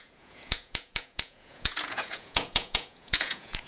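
Handling noise on a wooden desk: irregular sharp clicks and light knocks, about a dozen in four seconds.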